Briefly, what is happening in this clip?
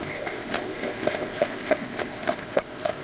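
Stream flowing steadily, with clusters of sharp knocks from a wooden pestle pounding red chilies in a wooden mortar.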